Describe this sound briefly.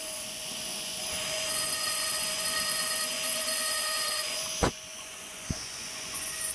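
Dremel rotary tool running at a steady high-speed whine, its grinding bit working along the edges of a 3D-printed plastic boat propeller. There are a few sharp clicks as the bit catches.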